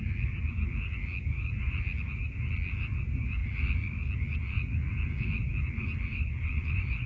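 A chorus of frogs calling: many overlapping trilling calls that blend into a steady, unbroken chorus, with a low rumble underneath.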